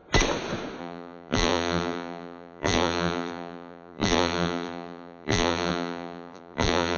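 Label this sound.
pistol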